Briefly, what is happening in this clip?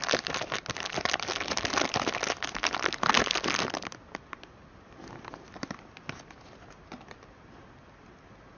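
Thin clear plastic wrapper bag crinkling and rustling as it is handled and pulled off a small toy.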